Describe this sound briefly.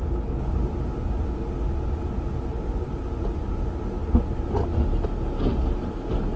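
Car driving, heard from inside the cabin: a steady low road and engine rumble that eases as the car slows to a stop.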